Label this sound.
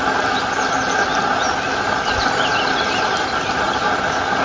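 stream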